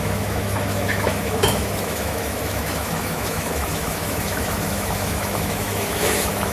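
Beef stew in soy sauce simmering in a pot on a gas burner: a steady hiss with small bubbles popping, over a low steady hum, with a few faint clicks.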